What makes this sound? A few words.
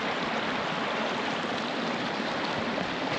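brook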